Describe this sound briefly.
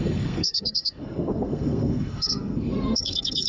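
Three-month-old juvenile European goldfinch singing in rapid, high twittering phrases.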